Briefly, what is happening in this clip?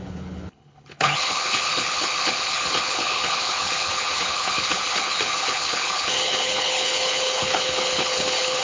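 Handheld milk frother whisking a milky mixture in a glass jug.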